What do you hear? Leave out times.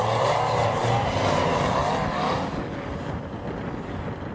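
Yamaha 650 motorcycle engine in a dune buggy revving under load.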